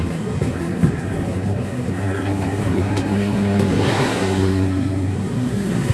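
Corded electric hair clippers running with a steady low buzz.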